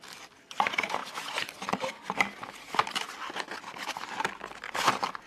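Cardboard packaging being handled by hand: a cardboard insert and flap pulled and folded, with irregular scrapes, taps and crinkles of plastic wrap.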